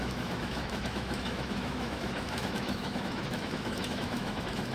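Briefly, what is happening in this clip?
Lombard steam log hauler driving: its steam engine working with a steady rumble and rapid clanking of the machinery and crawler tracks.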